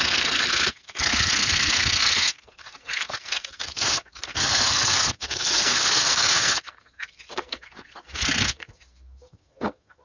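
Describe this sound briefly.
Hand cleaning of a bench grinder.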